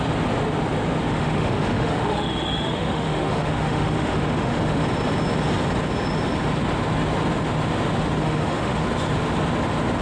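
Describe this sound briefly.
JR Kyushu 817 series electric multiple unit passing close by: a steady running noise of wheels on rails with a low hum.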